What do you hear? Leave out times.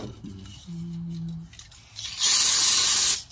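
An aerosol spray can hissing in three bursts.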